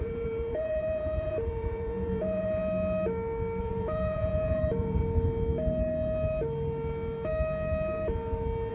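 Small horn loudspeaker of a mini bōsai musen (Japanese disaster-warning PA replica) sounding a hi-lo siren: a high and a low tone alternating evenly, each held just under a second.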